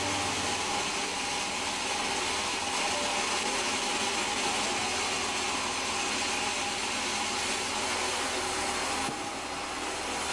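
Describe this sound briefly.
Large vertical band saw running steadily, its blade cutting through a board of timber.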